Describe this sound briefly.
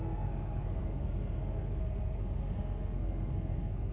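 Peterbilt 579 semi-truck driving: a steady, loud low engine drone with road noise.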